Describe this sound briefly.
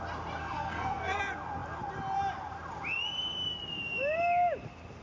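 Riders in a passing mass bike ride whooping and yelling, several rising and falling calls over street noise.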